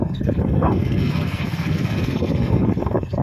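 A two-wheeler being ridden: a steady low rumble of engine and road noise.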